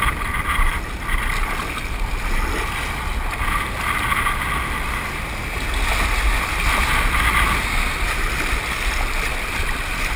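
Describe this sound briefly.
Steady rushing of river rapids heard from a kayak running them, an even hiss with a low rumble underneath.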